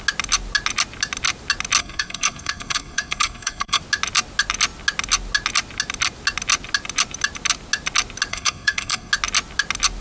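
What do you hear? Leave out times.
Clock ticking in an even, steady rhythm.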